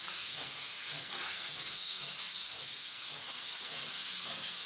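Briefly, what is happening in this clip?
Lancashire & Yorkshire Railway Class 21 'Pug' 0-4-0 saddle tank steam locomotive working a short freight train: loud hissing of steam from its open cylinder drain cocks, pulsing with each exhaust beat.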